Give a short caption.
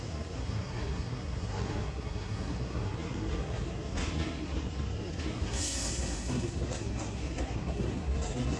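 R142 subway train arriving and braking into the station.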